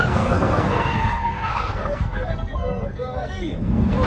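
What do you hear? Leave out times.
A car doing a burnout in tight spins, its rear tyres squealing with a wavering pitch over the revving engine.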